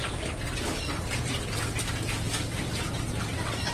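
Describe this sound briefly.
Several pigs feeding at a trough, with irregular quick smacking and chewing sounds.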